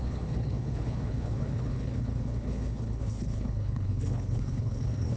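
Engine of an off-road vehicle running steadily, a continuous low rumble with no change in pitch.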